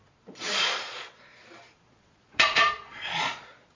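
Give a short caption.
A man breathing hard through repeated barbell lifts.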